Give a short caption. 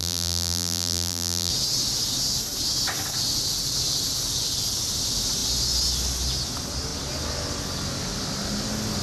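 Chorus of cicadas: a loud, continuous, high-pitched shrill buzz that holds steady throughout, over a faint low rumble.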